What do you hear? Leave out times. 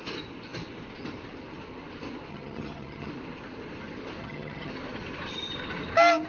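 Class 060-DA diesel-electric locomotive hauling a passenger train into the station. Its engine and wheels grow louder as it draws near.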